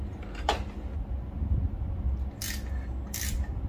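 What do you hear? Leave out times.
Handling of a plastic torque-wrench kit: a couple of light sharp clicks as bits are picked from the tray.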